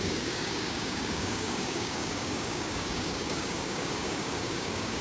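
Waterfall rushing, a steady, even wash of falling water with no breaks.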